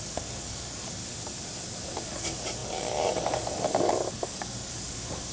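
Steam radiator hissing steadily as the heat comes up, with a few sharp clicks and a burst of rapid knocking and rattling about three and a half seconds in.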